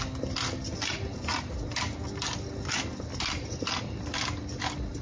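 Bottled pepper grinder being twisted back and forth by hand, grinding pepper in a steady rhythm of rasping clicks, about two strokes a second.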